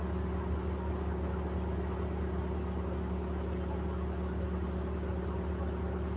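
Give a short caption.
A steady low hum, like a small motor or appliance running, holding the same pitch and level throughout.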